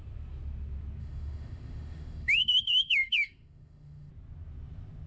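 Orange-headed thrush singing one loud whistled phrase about a second long, its pitch wavering up and down, about two and a half seconds in, over a steady low rumble.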